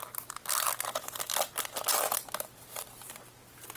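Plastic-foil trading-card pack wrapper being torn open and crinkled by hand, in several quick rustling bursts, then fainter handling of the cards near the end.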